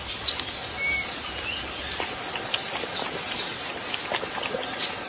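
Several high, thin whistled bird calls sweeping up and down in pitch, one of them drawn out near the middle, over a steady forest hiss, with a few faint short ticks near the end.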